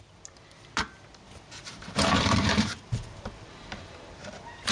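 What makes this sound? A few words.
cordless drill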